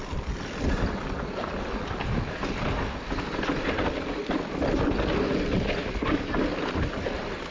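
Wind buffeting the action camera's microphone as a mountain bike rolls fast down a dirt singletrack, with tyre noise over dirt and leaves and irregular small rattles and knocks from the bike over bumps.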